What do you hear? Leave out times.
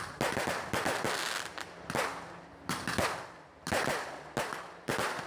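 Aerial fireworks firing in a continuous volley: many sharp bangs in quick, irregular succession, with crackle and hiss between the shots.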